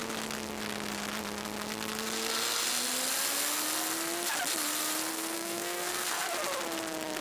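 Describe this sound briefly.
In-car sound of a turbocharged Kawasaki ZX-10R inline-four motorcycle engine in an MK Indy kit car driven on track.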